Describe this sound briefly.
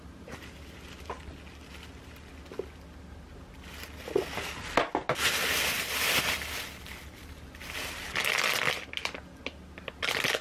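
Plastic grocery packaging and bags crinkling and rustling as items are handled, in several irregular bursts, with a couple of sharp knocks.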